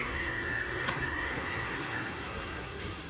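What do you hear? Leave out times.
Thunderstorm gale with heavy rain: loud, steady wind noise.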